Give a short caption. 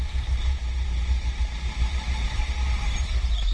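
Go-kart motor running hard on a lap, its pitch climbing as it accelerates and dropping back several times, over a heavy low rumble.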